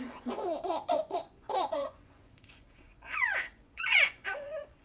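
Almost five-month-old baby laughing: a run of quick, choppy giggles in the first second and a half, then two high squeals that fall steeply in pitch.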